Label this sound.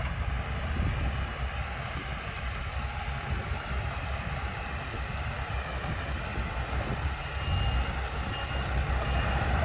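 dump truck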